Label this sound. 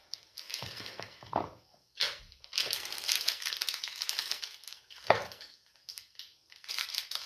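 plastic wrapper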